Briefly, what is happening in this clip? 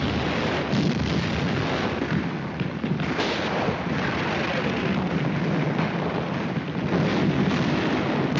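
Continuous battle din of gunfire and artillery fire, many shots and blasts running together with no pause.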